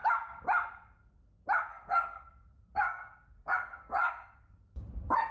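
A small dog barking: nine short, sharp barks in quick uneven groups of one to three.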